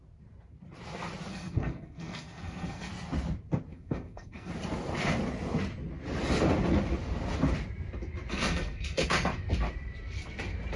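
Handling noise: irregular rustling and rubbing in bursts with short gaps, and a few sharp knocks, the loudest about nine seconds in.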